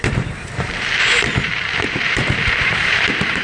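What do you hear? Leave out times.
A fireworks display, with aerial shells bursting in a rapid, irregular string of bangs about a dozen times.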